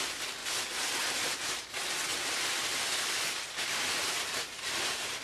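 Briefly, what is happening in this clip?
Thin plastic carrier bag crinkling and rustling unevenly as it is pulled and unwrapped from around a model horse.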